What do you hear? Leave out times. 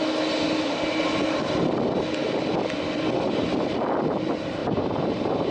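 Airbus A330's jet engines running at low taxi thrust: a steady whine and rush with a low hum held on one note, no spool-up.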